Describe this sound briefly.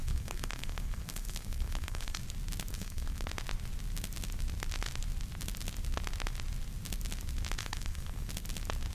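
Crackling static: a dense scatter of sharp clicks and pops over a steady low hum and hiss.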